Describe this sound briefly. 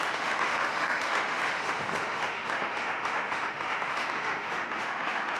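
Audience applauding steadily.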